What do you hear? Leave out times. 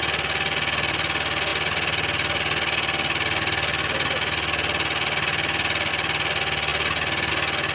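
A small engine running steadily, its speed and loudness unchanged throughout.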